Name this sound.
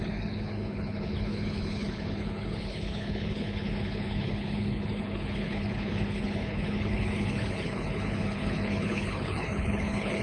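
tractor engine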